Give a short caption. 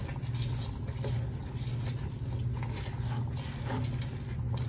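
Steady low hum of a kitchen appliance, with a few light clicks and knocks.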